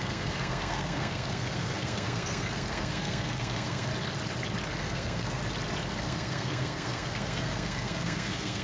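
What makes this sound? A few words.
wok cooking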